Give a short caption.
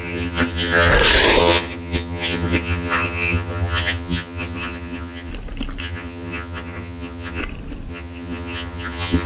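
A person eating Buldak spicy stir-fried instant noodles up close: quiet chewing throughout.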